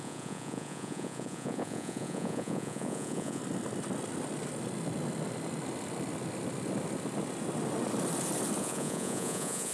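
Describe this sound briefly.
A vehicle's engine running steadily, with road and wind noise, while driving along a paved road.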